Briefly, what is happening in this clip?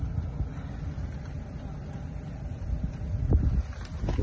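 Handling noise from a phone moved around close to the ground.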